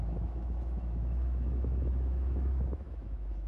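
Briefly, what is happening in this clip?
Engine of an open-topped off-road vehicle driving along a dirt road, with a heavy low rumble. The rumble builds.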